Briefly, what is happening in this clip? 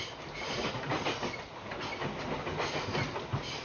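Running sound of a 211 series electric train, heard inside the motor car: the DC traction motors whine in a tone that rises steadily in pitch as the train gathers speed.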